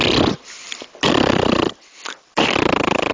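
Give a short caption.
A person making loud noises with the mouth right at the microphone.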